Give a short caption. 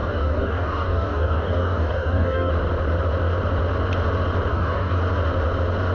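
Dirt-track race car's engine running hard at racing speed, heard from inside the cockpit: a loud, steady drone with a few brief dips.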